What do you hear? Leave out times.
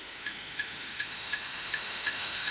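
High-pitched whine of the Turbo Racing 1:76 C50 micro RC semi truck's small electric motor and gears, rising and falling in pitch as the truck speeds up and slows.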